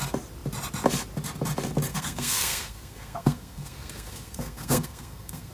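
Graphite pencil writing on a paper worksheet: a quick run of short scratchy strokes as letters are written into crossword boxes, then a few isolated ticks of the pencil on the page.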